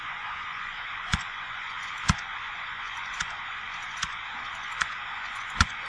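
About seven sharp, separate clicks from a computer mouse and keyboard, spaced irregularly about a second apart while values are entered in a table, over a steady microphone hiss.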